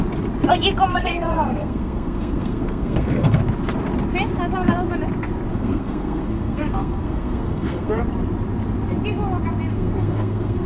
Antonio Segoviano LB, Los Paraisos, León, Gto., Mexico - Tortas del Plaza.
I made this recording on February 17th, 2020, at 3:57 p.m.
I used a Tascam DR-05X with its built-in microphones and a Tascam WS-11 windshield.
Original Recording:
Type: Stereo
Esta grabación la hice el 17 de febrero 2020 a las 15:57 horas.